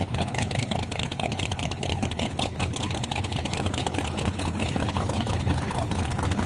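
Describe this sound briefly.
Chevrolet Monte Carlo drag car's race engine, exposed through the hood, idling loudly with a rapid, uneven rumble.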